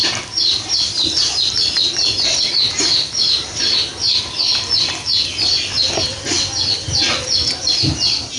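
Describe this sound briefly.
Small birds chirping rapidly and almost without pause.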